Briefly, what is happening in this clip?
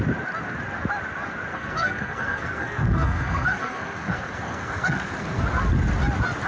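Flock of Canada geese honking.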